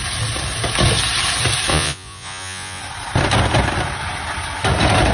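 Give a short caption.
Chopped veal frying in a pan, with a steady sizzle and a spatula stirring and scraping through it in short clicks.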